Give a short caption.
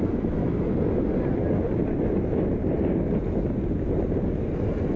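Motorbike engine running while riding, mixed with steady wind rumble on the bike-mounted camera's microphone.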